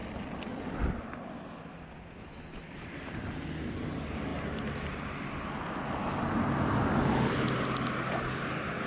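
Wind rush and tyre noise of a mountain bike rolling along a paved path, with a car passing on the road alongside, getting louder to a peak about six and a half to seven and a half seconds in.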